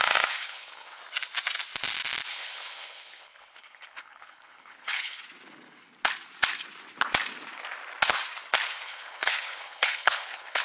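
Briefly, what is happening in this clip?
Consumer fireworks.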